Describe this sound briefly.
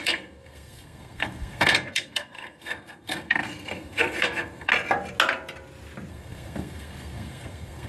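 Upper control arm of a 1989 Dodge D100 front suspension being worked into place on the frame by hand: irregular metal clunks, knocks and scrapes, some with a short ring.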